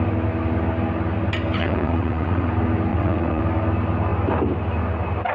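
Metal spatula scraping and knocking against an aluminium wok as rice noodles are stir-fried, a few separate strokes over a steady background hum.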